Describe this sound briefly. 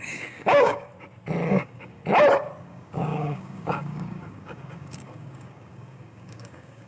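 Yellow Labrador retriever barking and growling: a few short yips.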